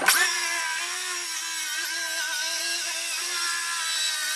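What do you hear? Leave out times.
DeWalt cordless circular saw cutting through plywood subfloor.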